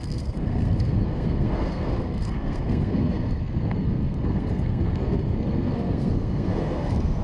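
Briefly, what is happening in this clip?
A Kona Operator downhill mountain bike rolling fast down a dirt trail, heard through a helmet camera: steady wind rush on the microphone over the tyres on dirt, with scattered small clicks and rattles from the bike.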